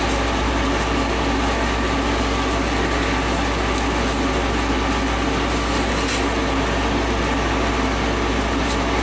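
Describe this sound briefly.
Steady low hum of indoor background noise.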